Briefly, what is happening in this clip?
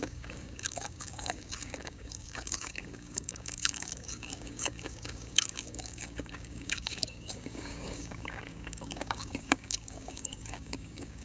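A person chewing and crunching a mouthful of fresh raw herbs and vegetables eaten with rice noodles and green curry, close to the microphone. Irregular crisp crunches and mouth clicks come one after another throughout.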